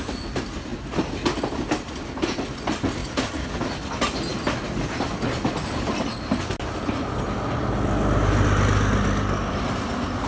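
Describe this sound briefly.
Passenger trains passing close by on the track: a steady rumble with repeated clickety-clack of wheels running over rail joints.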